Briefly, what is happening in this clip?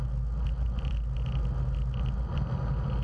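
Steady low rumble of wind buffeting the microphone of an action camera on a racing bicycle moving at speed in a road-race peloton, mixed with the hiss of road-bike tyres rolling on asphalt.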